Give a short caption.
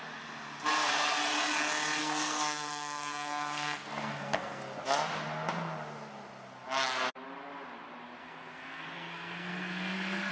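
Race car engine at a hillclimb accelerating hard through a bend, its pitch rising and dropping with gear changes.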